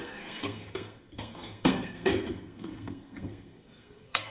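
Glass mugs clinking and knocking as they are handled on a tabletop: several sharp, separate clinks, the one near the end ringing briefly.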